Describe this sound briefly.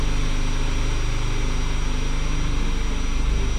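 Cordless drill running steadily at speed, its bit boring a starter hole through a laminate-faced board for a jigsaw cutout, with a thin high whine over the motor.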